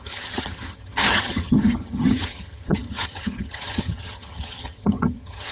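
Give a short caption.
Footsteps and rustling through dry grass, leaves and brush in uneven bursts.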